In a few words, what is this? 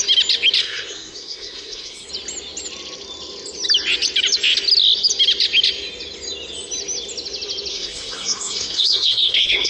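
songbird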